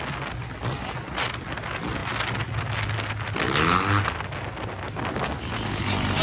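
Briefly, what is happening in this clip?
Motorbike and maxi-scooter engines revving hard, the revs rising and falling with the throttle.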